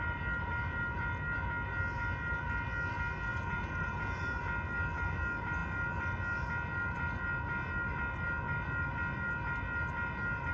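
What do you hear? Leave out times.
Railroad crossing bells ringing continuously as the crossing signals activate, several bells sounding together, with a low rumble underneath.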